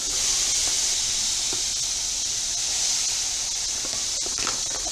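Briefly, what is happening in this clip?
Granulated sugar pouring from a plastic bag into a large aluminium pot of hot herbal decoction, making a steady hiss as the sugar syrup for chyavanprash is made. A few sharp clicks come from the ladle against the pot.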